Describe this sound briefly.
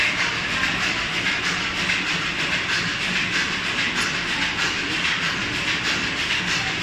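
Automatic tape-cutting machine with an inkjet printer head running, feeding, printing and cutting white ribbon: a steady, fast, even mechanical clatter over a hiss.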